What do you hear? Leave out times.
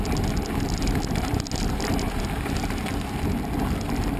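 A mountain bike ridden fast over rough off-road ground: a steady rush of tyre and rolling noise, with scattered rattles and knocks from the bike.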